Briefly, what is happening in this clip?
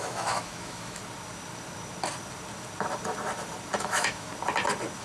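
Wooden spoon stirring a boiling fig jelly mixture in a metal saucepan.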